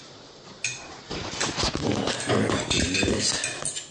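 Metal fork clinking and scraping on a ceramic dinner plate. From about one and a half seconds in, it is mixed with a dense run of irregular clicks and rubbing as fingers handle the phone over its microphone.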